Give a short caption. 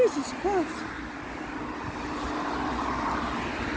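Road traffic going by.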